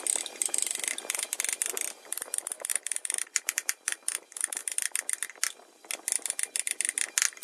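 Steel wood chisel pushed by hand through pine, paring off shavings: dense, irregular crackling clicks and scraping as the blade slices the wood fibres, with a short pause around five and a half seconds in.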